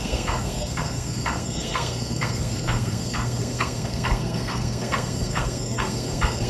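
Lesslie Locke spinner ceiling fan running slowly on a capacitor decade box setting, its bearings stiff from being new old stock. There is a faint steady motor hum and a light, even tick about three times a second.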